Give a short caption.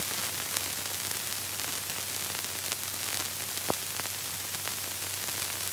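Surface noise of an old film print's soundtrack.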